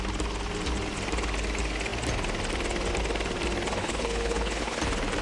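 AH-64 Apache attack helicopter flying low and close, its rotor and twin turboshaft engines running loud and steady.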